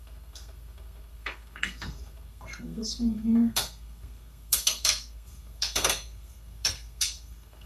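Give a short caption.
Hand screwdriver turning the mounting screws of a stock AMD CPU cooler on a motherboard.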